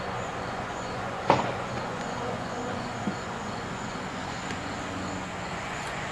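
Crickets chirping in an even repeating rhythm, over a steady hiss and low hum, with a single sharp click about one and a half seconds in.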